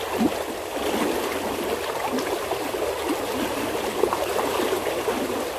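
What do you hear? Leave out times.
Small irrigation ditch of fast-flowing water rushing steadily over shallow riffles.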